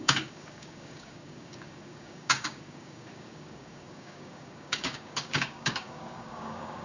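Typing on a computer keyboard in short bursts of clicking keystrokes: a couple near the start, a single key about two and a half seconds in, then a quick run of about six keys past four and a half seconds in.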